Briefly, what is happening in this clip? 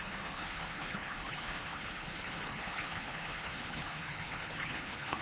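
Steady rushing of water from small waterfalls pouring into the river, with a steady high hiss.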